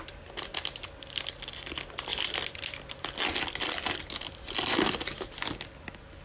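Foil trading-card pack being torn open and crinkled in the hands: dense crackling and rustling that starts about half a second in, is loudest near the end of the tearing, and dies down just before the end.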